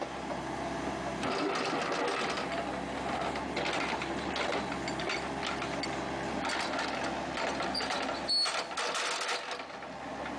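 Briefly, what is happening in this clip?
Kubota KX71-3 mini excavator's diesel engine running steadily under load while its bucket digs, with frequent knocks and scrapes of the steel bucket against dirt and stone in the trench.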